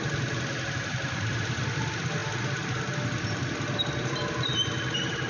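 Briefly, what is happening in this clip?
Toyota Vios engine idling steadily and quietly, with its timing chain, guide and tensioner newly replaced and no rattle left.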